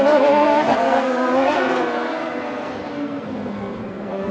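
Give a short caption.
Grand Prix racing car engines revving high at speed. The engine pitch dips and climbs again several times, with the sound swelling loud and easing off in waves.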